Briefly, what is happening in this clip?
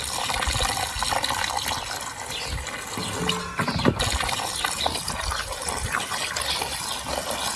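Water poured in a stream into a metal basin of raw intestines and vegetable chunks, splashing over the pieces as they are washed by hand.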